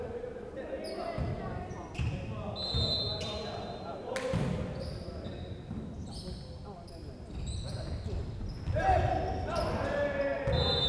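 Volleyball rally sounds echoing in a large gym: the ball struck and bouncing in sharp knocks, brief high sneaker squeaks on the hardwood floor, and players' shouted calls.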